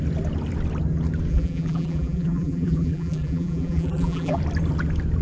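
A steady low hum from a small fishing boat, with water gurgling and lapping around the hull. A few faint light clicks come about three and a half seconds in.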